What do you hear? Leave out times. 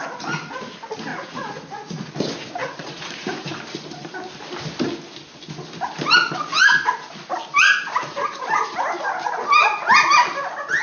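Two-week-old Old English Sheepdog puppies whimpering and squealing in short, high, rising cries.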